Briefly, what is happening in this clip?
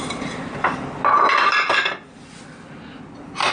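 Ceramic plates and stoneware bowls clinking and knocking against each other as they are set down and lifted from stacks on a table.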